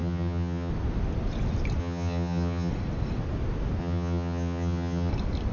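Beer fizzing and bubbling in a glass: a steady, low, rushing liquid noise with faint tiny crackles about one and a half seconds in and again near the end.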